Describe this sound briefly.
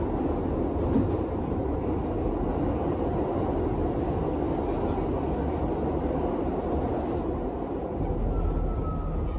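R62A subway train running on the (1) line, heard from inside the car: a steady rumble and rattle of wheels on track with a few clicks.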